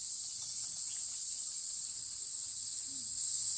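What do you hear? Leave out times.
Steady high-pitched drone of a dense jungle insect chorus, with a few faint bird chirps over it.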